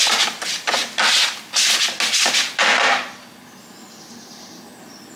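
A plastic scraper dragged repeatedly across a perforated dumpling plate, pushing soft dough through the holes into boiling water. It makes about seven quick scraping strokes, roughly two a second, which stop about three seconds in.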